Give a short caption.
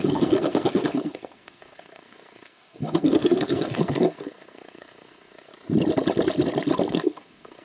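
Exhaled breath bubbling out underwater close to the camera.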